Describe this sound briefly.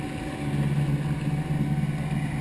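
Personal watercraft (jet ski) engine running steadily at low throttle while cruising.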